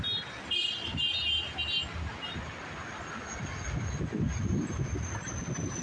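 Wind buffeting the microphone with an uneven low rumble, while a Dash 8 turboprop airliner on approach gives a thin high whine that comes in about halfway through and slowly drops in pitch as it passes.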